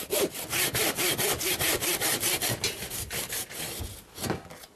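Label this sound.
handsaw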